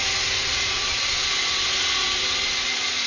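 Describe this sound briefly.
Handheld power sander with a soft foam pad sanding a foam surfboard blank: a steady motor whir under a loud, even hiss of abrasive on foam, slowly easing off in level.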